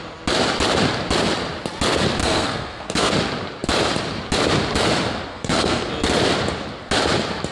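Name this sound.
fireworks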